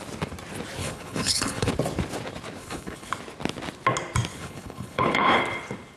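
Pastry dough being pressed and rolled out with a wooden rolling pin on a kitchen benchtop: scattered soft taps and knocks, with two sharper knocks about three and a half and four and a half seconds in, the second ringing briefly.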